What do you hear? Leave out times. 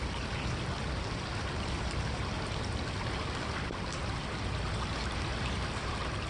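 Steady wash of rain and running floodwater.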